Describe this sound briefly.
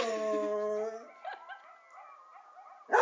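English springer spaniel howling: three long howls, each starting sharply, the first sliding slowly down in pitch.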